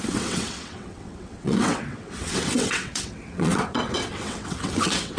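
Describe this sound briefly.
Fingers squeezing and pressing slime, giving wet pops and crackles.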